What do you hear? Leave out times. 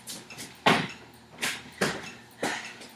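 Box jumps.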